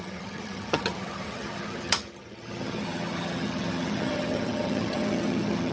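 Steady low hum of a small motor with a noisy hiss, a little louder from about halfway through, and two short clicks in the first seconds from small objects being handled.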